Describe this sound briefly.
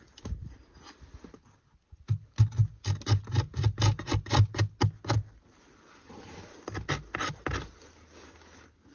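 Quick, repeated scraping strokes on a wooden Layens hive frame as dead bees and propolis are scraped off.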